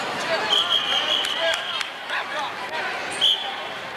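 Referee's whistle stopping the wrestling: one long blast of about a second, then a short toot near the end, over shouting spectators and a few sharp knocks.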